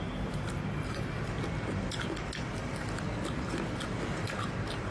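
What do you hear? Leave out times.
Close-up chewing and biting of raw fish slices with shredded onion and herbs: wet mouth smacks and many small sharp clicks.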